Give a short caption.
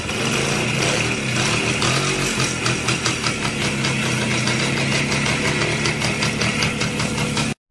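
Voskhod-2M motorcycle's 175 cc two-stroke single-cylinder engine idling steadily, freshly started.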